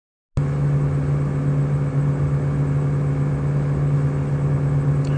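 Window air conditioner running, a steady low hum with a fixed drone and fainter higher tones, cutting in just under half a second in.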